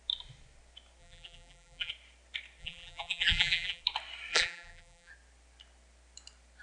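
Computer keyboard typing, a quick run of key clicks for about four seconds, followed by a few fainter clicks.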